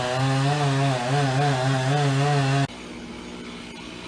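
Two-stroke chainsaw running at high speed, its engine pitch wavering up and down as it works. It cuts off abruptly about three seconds in, leaving quieter outdoor background.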